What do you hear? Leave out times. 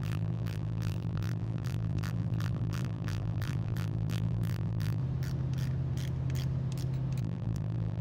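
Screws being driven by hand into a soil pick's plastic handle with a ratcheting driver: a few scattered clicks.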